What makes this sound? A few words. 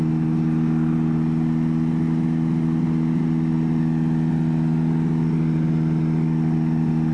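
aircraft engine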